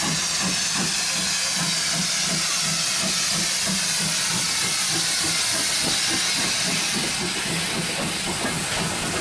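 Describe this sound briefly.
Hudswell Clarke industrial steam tank engine passing slowly at close range.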